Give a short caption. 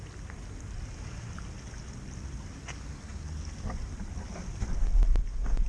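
Wind buffeting the camera microphone, with faint lapping of small waves on the pebbles.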